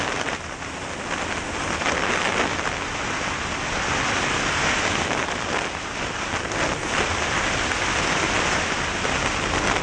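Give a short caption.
Heavy wind rush buffeting a helmet-mounted camera's microphone while riding at speed on a dirt track, with the vehicle's engine mostly buried under it.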